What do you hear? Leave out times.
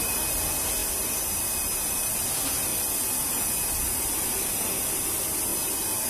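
Blown-film extrusion line running, a steady loud hiss of moving air.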